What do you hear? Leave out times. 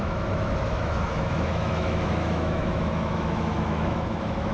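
Big diesel farm tractors running under load as they push and pack a corn silage pile.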